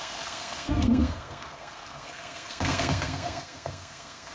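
Tomato sofrito sizzling steadily in a covered frying pan, with two louder knocks of metal against the pan, about a second in and about three seconds in, as the lid is handled and lifted off.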